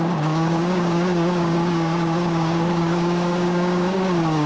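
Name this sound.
lawnmower engine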